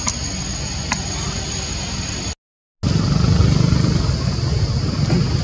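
Steady rain falling, with wind rumbling on the microphone. The sound cuts out for a moment about two and a half seconds in, then comes back with a heavier rumble.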